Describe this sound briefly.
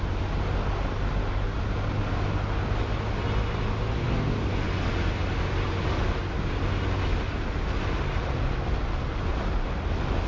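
Wind rushing over the microphone of a moving Modenas GT128 motorcycle, with its engine running steadily underneath.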